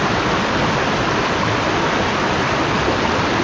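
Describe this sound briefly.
Rainforest stream cascading over rocks.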